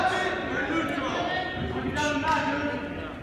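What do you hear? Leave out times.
Indistinct voices of spectators and coaches calling out and talking during a wrestling bout.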